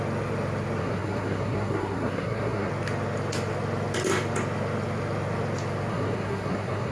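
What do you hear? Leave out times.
A steady mechanical hum runs throughout.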